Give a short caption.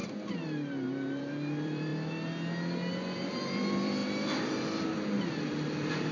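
2004 Saturn Ion Redline's supercharged 2.0-litre four-cylinder accelerating hard, heard from inside the cabin.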